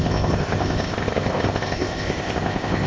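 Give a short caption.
Rescue helicopter hovering, heard through its open cabin door: steady rotor and engine noise with a thin, high, steady whine above it and rushing air.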